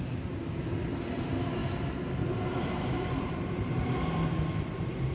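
Sydney Trains Waratah electric suburban train pulling out of the station past the platform: steady wheel and running rumble with a faint whine that rises a little as it gathers speed.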